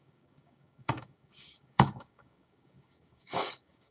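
A few scattered key clicks on a computer keyboard as a password is typed and entered, the sharpest about one and two seconds in. There is a short hiss about one and a half seconds in and a short rushing noise about three and a half seconds in.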